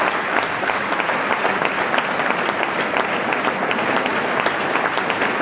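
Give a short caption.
Theatre audience applauding: sustained, dense clapping at an even level throughout.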